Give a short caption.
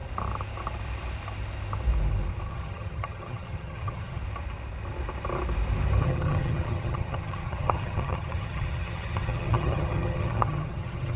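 Rushing airflow buffeting the microphone of a camera mounted on a hang glider in flight.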